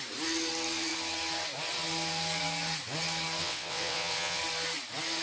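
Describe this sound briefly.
Petrol hedge trimmer's engine running at high revs while trimming a hedge.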